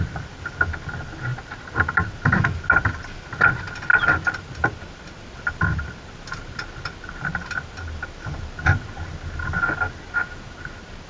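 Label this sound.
sailboat winch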